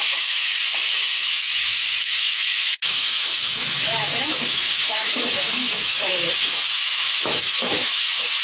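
Potatoes, green chillies and freshly added chopped tomatoes sizzling in hot oil in a metal kadai while a spoon stirs and scrapes them around the pan. The sizzle cuts out for an instant about two and a half seconds in and drops away just before the end.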